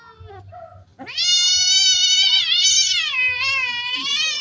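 Domestic cat yowling in distress while being held down and castrated: one long, loud cry that wavers in pitch, starting about a second in.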